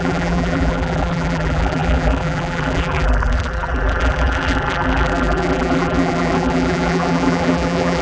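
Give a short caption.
Small propeller engine of a light aircraft in flight, with wind rushing past.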